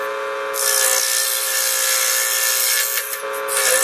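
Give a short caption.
Hegner Multicut SE scroll saw running steadily and cutting across thin wooden strips.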